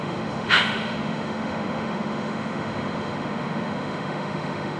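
Steady low outdoor hum of distant traffic, with one short sharp breath sound about half a second in.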